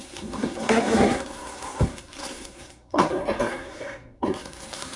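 Thin plastic bag crinkling and rustling as a heavy appliance wrapped in it is handled and lifted. There are a couple of dull thumps in the first two seconds.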